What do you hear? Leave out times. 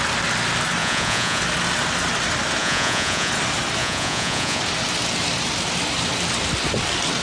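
O gauge model train running on its track.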